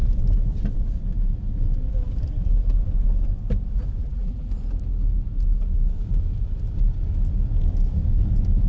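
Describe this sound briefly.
Steady low rumble of road and wind noise inside a moving car, with a few faint ticks scattered through it.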